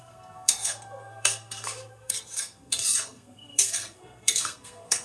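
Metal spatula stirring and scraping a thick vegetable curry around a metal kadai, clinking against the pan about twice a second with a brief metallic ring.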